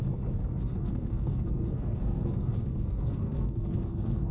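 Steady rumble of a vehicle's engine and road noise while driving along.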